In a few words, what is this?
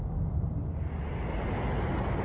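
traffic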